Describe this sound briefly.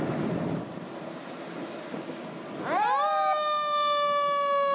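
Fire engine pulling out on an emergency run.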